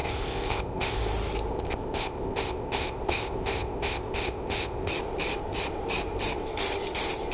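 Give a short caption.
Aerosol spray can of paint spraying alternator parts.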